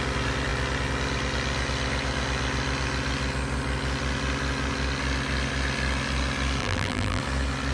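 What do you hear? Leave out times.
Farm tractor's diesel engine running under the load of a trolley piled high with sugarcane.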